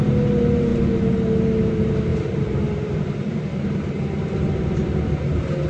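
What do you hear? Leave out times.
Car engine and road noise from a moving car.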